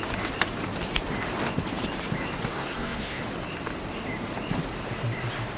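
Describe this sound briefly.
Forest ambience of insects buzzing in a steady high-pitched drone.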